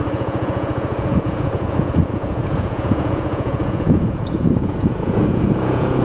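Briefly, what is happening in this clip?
Motorcycle engine running at low revs as the bike moves slowly, a rapid, even firing pulse.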